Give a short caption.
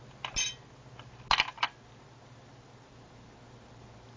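Glass jar electrode cell on AC mains.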